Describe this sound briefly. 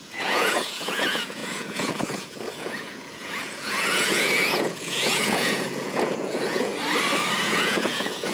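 Battery-electric Losi LMT radio-control monster trucks racing on a dirt track: the motor whine rises and falls in pitch as they accelerate and let off, over tyre and dirt noise, with a few sharp knocks along the way.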